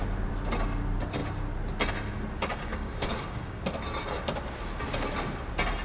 Ive recorded three workers breaking stiffed snow and ice in the walkway. You can here trams from afar and purr of pigeons. Cars almost don drive. Yesterday I had a walk in Karlov neighbourhood and below the Vyšehrad. The snow calamity caused, that there are almost not cars in the streets. And so the town got quiet beautifully and we can walk in the middle of the streets like the kings.
Prague, Czech Republic